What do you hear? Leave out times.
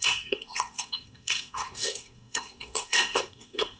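Close-up chewing of a mouthful of crunchy salad.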